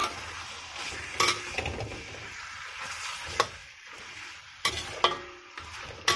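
Thinly sliced beef, onion and garlic sizzling in a hot pan as they are stir-fried, with a spatula clacking against the pan several times as it stirs.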